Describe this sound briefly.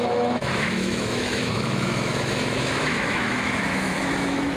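Bugatti Veyron's W16 engine accelerating hard.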